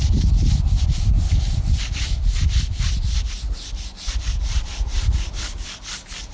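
Abrasive grip pad scrubbed back and forth along the grain of stripper-wet timber: a quick, even rasping at about five strokes a second, working the last remnants of old finish out of the grain. A low rumble sits underneath in the first few seconds.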